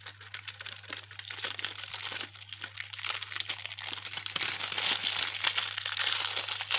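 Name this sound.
handling noise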